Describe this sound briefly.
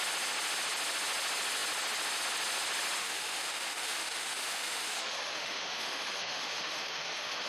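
Suppressed belt-fed light machine gun firing long strings of fully automatic fire.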